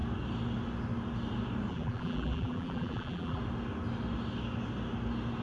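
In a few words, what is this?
machine hum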